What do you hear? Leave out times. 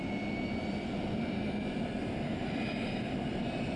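Eurocopter AS350 B3+ Ecureuil helicopter starting up: the single turboshaft engine's whine rises in pitch and grows louder as the engine spools up and the main rotor begins to turn.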